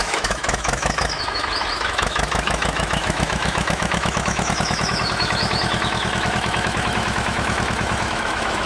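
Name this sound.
tractor engine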